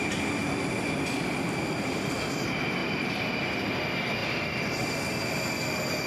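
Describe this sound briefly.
Moscow Metro train running through the station, a steady rumble with a high whine that slowly falls in pitch.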